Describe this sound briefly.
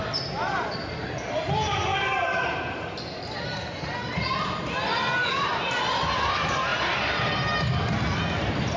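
Basketball game on a hardwood gym floor: the ball dribbling and many short sneaker squeaks as players cut and run, over spectators' voices in a large hall.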